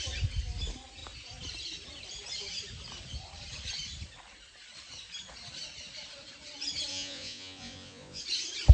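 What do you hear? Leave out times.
Outdoor pasture ambience: birds chirping on and off, with a few low rumbles.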